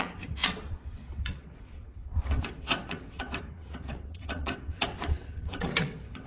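Metal hand tool clicking and clinking against the nuts and brackets of a tractor engine as a nut is worked on, in irregular metallic clicks with a few sharper knocks.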